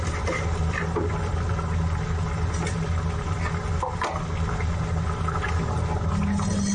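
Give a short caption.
A steady low mechanical hum over a pan of masala gravy cooking on a high gas flame, with a few light clicks as kokum pieces go in and utensils are handled.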